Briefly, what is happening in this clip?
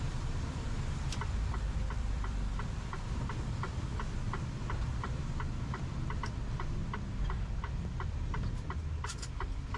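Cab of a Mercedes-Benz Actros truck.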